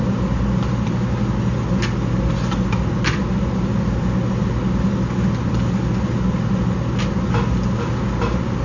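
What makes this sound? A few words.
cards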